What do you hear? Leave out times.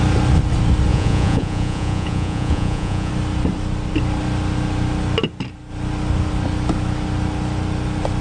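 Steady drone of an engine running at constant speed.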